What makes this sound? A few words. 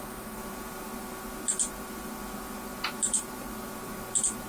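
computer mouse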